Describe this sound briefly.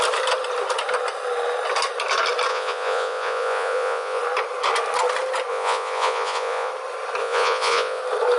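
JCB 3DX backhoe loader's diesel engine running steadily under load while it digs, with irregular knocks and clanks from the backhoe bucket and arm working the earth.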